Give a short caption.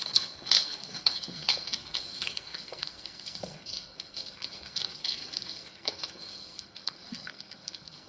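Dogs shifting about on a wooden floor.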